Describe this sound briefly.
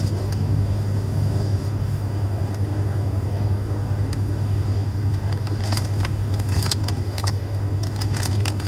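Steady low hum of a Freightliner Cascadia semi truck's diesel engine running.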